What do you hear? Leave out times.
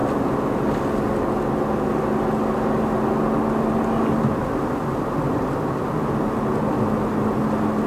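A car's engine and tyre noise heard from inside the cabin while driving. The engine note climbs slowly as the car gains speed.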